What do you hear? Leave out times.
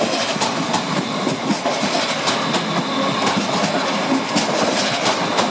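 S-Bahn electric multiple unit pulling out and rolling past close by: a steady rumble of wheels on rail with scattered clicks over the rail joints.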